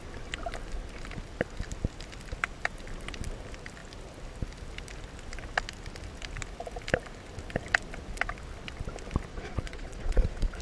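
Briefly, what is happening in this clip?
Underwater sound picked up by a camera held below the surface.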